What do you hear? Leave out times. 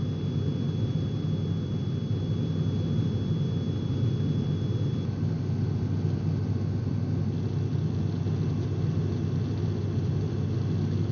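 Steady cabin drone of a turboprop airliner's engines and propellers in flight, heard from a seat beside the propeller, with a deep hum underneath. A faint high-pitched tone above it shifts abruptly a few times.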